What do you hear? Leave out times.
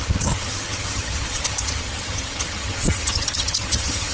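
Handling noise from fingers on the camera and the plastic Lego train: scattered soft clicks, rubs and knocks.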